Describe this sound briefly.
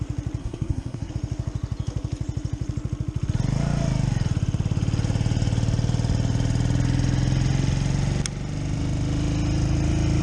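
Keeway Superlight 125 motorcycle's small V-twin engine running under way, its pitch rising as it accelerates and dropping at each gear change.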